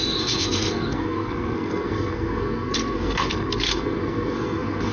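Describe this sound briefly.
Silver jewellery being cleaned in a foil-lined container with baking soda.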